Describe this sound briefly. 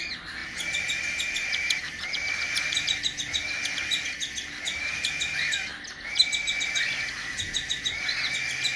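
Young cockatiel chick making food-begging calls while being hand-fed formula from a syringe.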